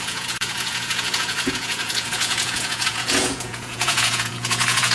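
Mini M&M's rattling in their plastic tube as it is shaken over pancake batter, in quick clicking bursts that thicken a little past halfway, over a steady low hum.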